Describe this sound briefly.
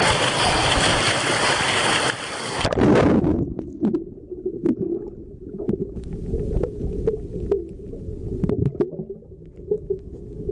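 Swollen stream in spate heard from underwater: a dense, muffled low rumble and gurgle of churning water and bubbles.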